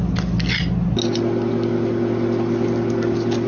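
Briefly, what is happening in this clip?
Adjustable crescent wrench clinking and scraping against a steel seat bracket as it is bent by hand: light metallic clicks.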